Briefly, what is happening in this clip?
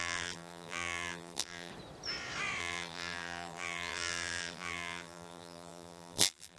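Hooded crows cawing: two runs of about four hoarse caws each.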